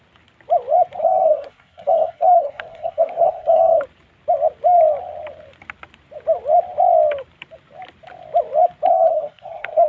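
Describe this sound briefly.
Spotted dove cooing over and over.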